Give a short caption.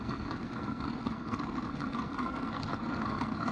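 Ikarus C42 microlight's engine and propeller opening up to full take-off power.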